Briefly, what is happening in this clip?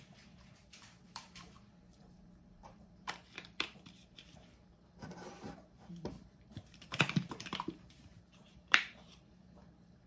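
Light clicks, taps and scraping from handling kitchen things: a ketchup bottle and a measuring cup with a spoon in it being moved about on a wooden table.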